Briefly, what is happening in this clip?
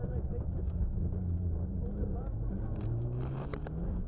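Mitsubishi Lancer Evolution's turbocharged four-cylinder engine heard from inside the cabin, revving hard under acceleration. Its pitch climbs and drops back again and again as it shifts through the gears, with several sharp cracks along the way.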